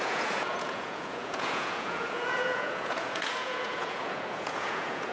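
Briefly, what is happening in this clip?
Hockey game on the ice in an arena: steady crowd noise with sharp clacks of sticks and puck, and skates scraping.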